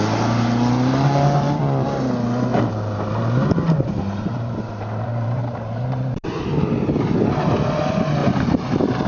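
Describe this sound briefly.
Škoda Favorit's small four-cylinder petrol engine revving as the car is driven hard over rough dirt, the pitch rising and falling again and again with the throttle.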